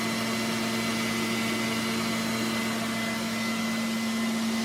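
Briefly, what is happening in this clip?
Breville centrifugal juicer motor running steadily while oranges are pushed down the feed chute.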